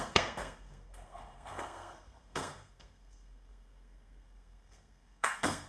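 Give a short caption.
Table tennis balls clicking as sidespin serves are struck with the bat and bounce across the table, in several bursts of sharp ticks.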